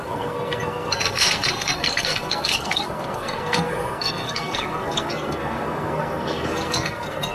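Small lamps being taken down and handled, giving faint, irregular clinks and clicks, thickest in the first three seconds.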